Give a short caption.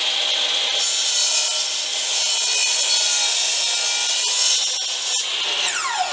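Sliding miter saw starting up.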